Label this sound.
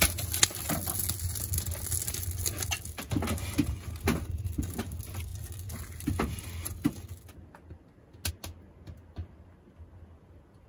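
wood fire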